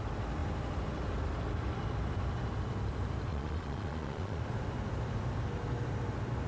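Diesel engines of construction machinery, a backhoe loader driving slowly across the site beside a tracked excavator, running steadily as a continuous low rumble.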